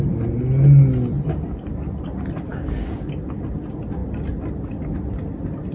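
A person chewing a mouthful with soft, scattered wet clicks of the mouth. About half a second in there is a short closed-mouth hum whose pitch rises and falls.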